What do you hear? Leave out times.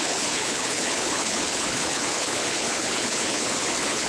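Heavy rain pouring down in a steady, dense hiss, with no thunder claps.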